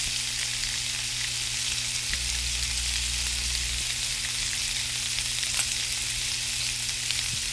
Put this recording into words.
If this doesn't make you hungry I don't know what will.